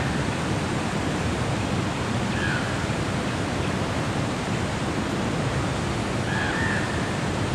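Steady outdoor rushing noise with no rhythm or change, and three faint short high chirps.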